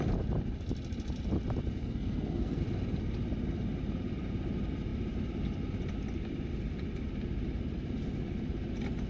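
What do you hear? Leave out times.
A few knocks and rattles.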